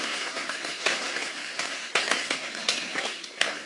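Congregation applauding, the clapping fading away toward the end.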